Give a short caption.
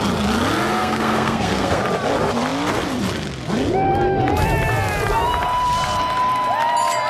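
Mega truck engines revving hard in a race, their pitch rising and falling again and again through the throttle, with voices mixed in.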